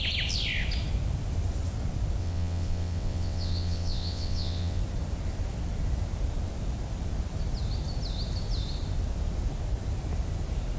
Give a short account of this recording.
wind in trees, forest ambience, river Löcknitz valley, near village Klein Wall. (Sony PCM D50, DPA4060)